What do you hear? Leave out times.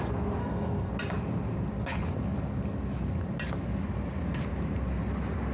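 A metal spoon knocking against a stainless steel mixing bowl while tossing a glass-noodle salad, about six sharp clinks at uneven intervals.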